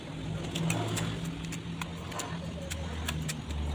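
Steel plastering trowel scooping and throwing mortar onto a concrete block wall, giving irregular clicks and scrapes, over a steady low hum.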